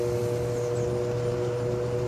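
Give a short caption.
Vintage wide-blade Lasko-built box fan (Western Auto Citation, circa 1978) running on low speed: a steady motor hum with blade whir.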